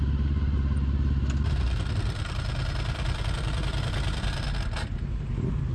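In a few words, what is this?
motorcycle engine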